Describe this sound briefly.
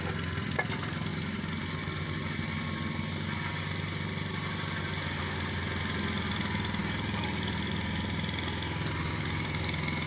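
An engine or motor running steadily: a continuous low hum with an even, rapid pulse.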